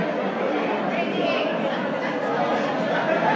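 Background chatter of several people talking at once in a room, steady throughout.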